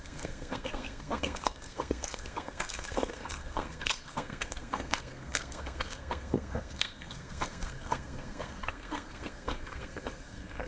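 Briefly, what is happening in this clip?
Close-miked eating: biting and chewing with many irregular crunchy clicks and wet mouth sounds. A faint steady high tone runs underneath.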